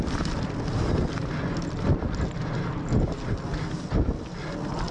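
Mountain bike riding down a dirt forest trail, heard from a camera on the bike: wind buffeting the microphone over the rumble of tyres on dirt and roots, with a few sharp knocks and rattles from the bike.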